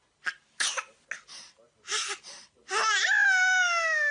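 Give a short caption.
A cat meowing over and over while a hand pets its head.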